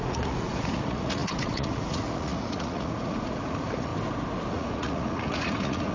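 Steady car and city traffic noise heard from inside the car's cabin. A sharp click about one and a half seconds in, with a few fainter clicks near it and later on.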